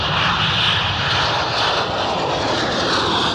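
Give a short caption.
Jet engines of a Saab GlobalEye (Bombardier Global 6000 airframe) at takeoff power as the aircraft lifts off and climbs away.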